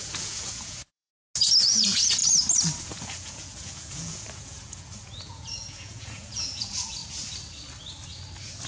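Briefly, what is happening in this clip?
Young macaque's high-pitched squealing screams.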